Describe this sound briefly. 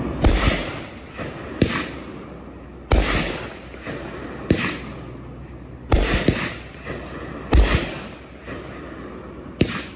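Happy Family 'Uncle Sam' 500 g firework cake firing shot after shot.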